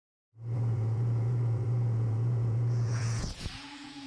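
Model rocket motor burning during a thrust-vector-controlled flight: a loud, steady roar that starts about half a second in and stops suddenly about three and a half seconds in, with a swish just before it stops.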